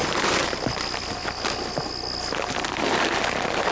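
Dry brush and leaves rustling and crackling close to the microphone, loudest in two spells about half a second and three seconds in.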